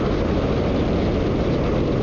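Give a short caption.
Steady road noise of a car driving: a constant low rumble of tyres and wind that does not change.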